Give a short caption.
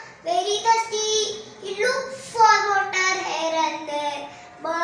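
A young girl singing unaccompanied, in several phrases of long held notes with short breaks between them.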